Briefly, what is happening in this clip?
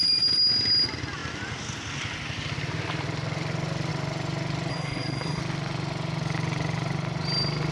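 Engine of the motor vehicle carrying the camera running steadily as it drives along, a continuous low drone over road noise.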